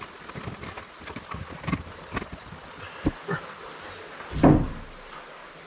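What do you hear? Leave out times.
Splashing and sloshing of a person wading through cold floodwater.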